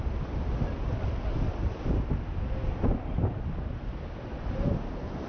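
Rushing whitewater of a fast, rocky river rapid churning around an inflatable raft, with wind buffeting the microphone. The sound is a steady, dense roar of water.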